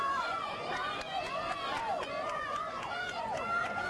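Spectators yelling and cheering, many high-pitched voices calling over one another without a break.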